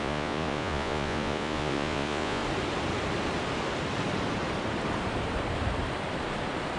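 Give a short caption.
River water rushing over a rocky, stair-stepping rapid, a steady, even rush of whitewater.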